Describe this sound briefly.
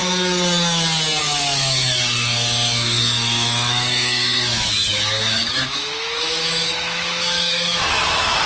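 Angle grinder running, its motor pitch sagging and recovering as it is pressed into metal.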